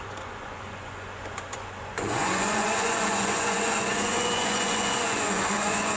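Countertop blender switched on about two seconds in, its motor running loud and steady as it grinds fried chillies and spices into a sambal paste; its pitch sags a little under the load and recovers. Before it starts, only a low steady hum.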